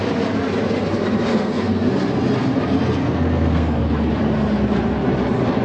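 A four-turboprop AP-3C Orion and a twin-jet P-8A Poseidon flying past low overhead, their engines making a loud, steady rumble. A low drone swells about halfway through as the Orion passes closest.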